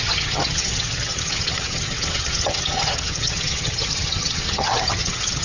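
Onions and garlic sizzling faintly in hot oil in a wok, with scattered light clicks as they are stirred.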